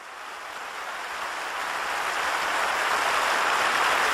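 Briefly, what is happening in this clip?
Concert audience applauding, fading in gradually and growing steadily louder.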